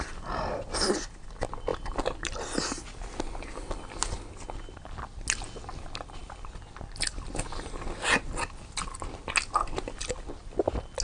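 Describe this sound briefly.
A person eating close to a clip-on microphone: biting and chewing, with many sharp crackling clicks at irregular intervals.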